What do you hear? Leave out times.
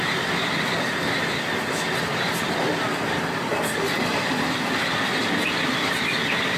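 Electric train running at speed, a steady rumble of wheels on rail heard from inside the front of the train, with scattered sharp clicks.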